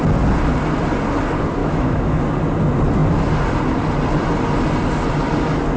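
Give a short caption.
Road and engine noise of a car cruising steadily at about 45 km/h, heard from inside the cabin: an even rumble with a low hum, unchanging throughout.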